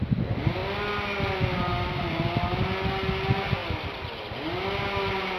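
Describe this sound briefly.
Two-stroke chainsaw working near the nest.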